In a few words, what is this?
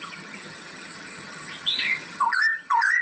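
bulbul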